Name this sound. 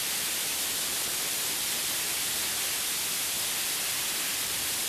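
wind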